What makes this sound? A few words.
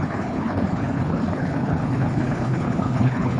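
locomotive engine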